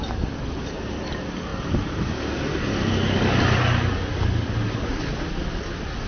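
A motor vehicle's engine passing nearby in a narrow street, its hum swelling from about three seconds in and fading a couple of seconds later, over steady street noise.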